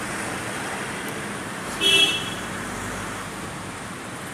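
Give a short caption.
Steady road traffic noise in slow city traffic, broken by two short vehicle horn toots.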